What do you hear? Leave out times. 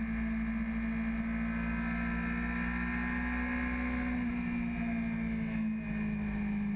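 Honda CBR600RR sport bike's inline-four engine running at cruising revs.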